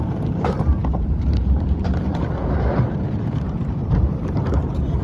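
Hard wheels of rolling suitcases rattling steadily over a dock walkway, a continuous gritty crackle over a low rumble.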